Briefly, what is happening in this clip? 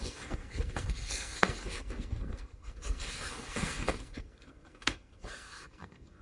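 Handling noise: irregular rustling and scraping as a rock specimen is moved about.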